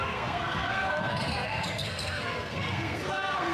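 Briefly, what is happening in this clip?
A basketball being dribbled and bounced on a hardwood gym floor among shouting spectators and players, echoing in a large hall.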